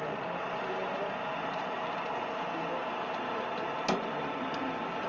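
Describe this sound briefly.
Diesel engine sound from a model locomotive's sound decoder, running steadily as the model freight train moves.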